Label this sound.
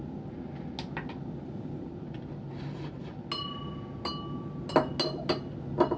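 liquid pouring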